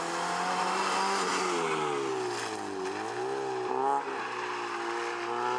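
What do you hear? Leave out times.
Fiat Seicento rally car's engine revving hard and backing off repeatedly as it is driven flat out around a tight course.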